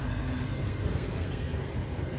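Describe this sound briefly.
Double-stack container freight train rolling past, a loud, steady rumble of the cars' wheels on the rails.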